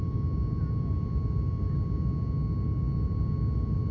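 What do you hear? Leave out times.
Cabin noise inside a Boeing 737 jet airliner during the climb after takeoff: a loud, steady rumble of the jet engines and airflow, with a steady high whine running over it.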